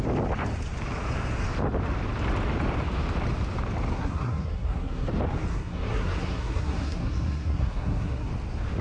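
Wind buffeting the microphone of a camera on a mountain bike riding fast downhill, a loud steady rush. Tyres roll over dirt and grass, with a few short knocks as the bike goes over bumps.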